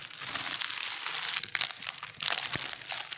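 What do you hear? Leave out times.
Plastic bags being crumpled and scrunched without pause: a dense, continuous crinkling full of small sharp crackles.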